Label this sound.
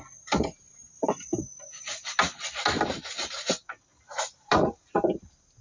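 wooden poles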